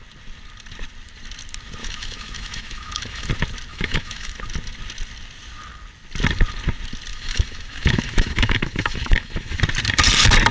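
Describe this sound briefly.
Downhill mountain bike descending a rough dirt trail: tyres rolling and the bike rattling and clicking over bumps.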